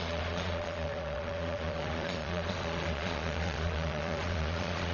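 Taiwan Railways DMU2800+DMU3000 diesel multiple unit passing close by, a steady loud rolling rumble with wheels clacking over rail joints. A steady whine runs along with it and fades toward the end.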